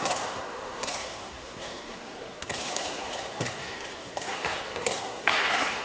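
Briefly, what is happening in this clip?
Scattered sharp clicks and knocks of wooden chess pieces being set down and chess clocks being pressed in a blitz tournament hall.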